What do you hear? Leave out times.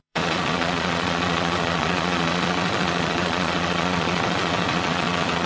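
Fire engine's motor idling steadily, heard in several short stretches joined by abrupt cuts.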